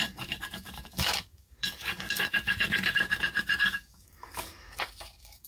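Quick back-and-forth rubbing of a burnishing tool's long edge over a transfer's plastic backing sheet on a glass jar, pressing the design onto the glass: a fast run of scratchy strokes with a short break about a second in. The rubbing stops about three and a half seconds in, leaving a few faint ticks.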